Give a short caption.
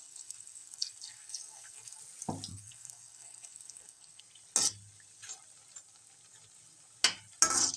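Batter-coated potato slices deep-frying in hot oil in an iron kadhai.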